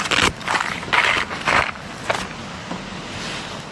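Plastic lure boxes being picked up off a car's boot lid and packed away, with four or five short knocks and rustles in the first two and a half seconds, then quieter.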